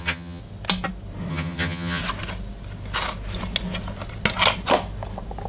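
Clear plastic Maxell UR 90 cassette shell and its hard plastic case handled by hand: a few sharp plastic clicks and taps with soft rubbing between them, and a quick run of three clicks near the end, the last the loudest.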